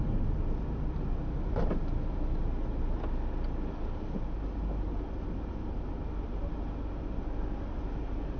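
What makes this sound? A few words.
car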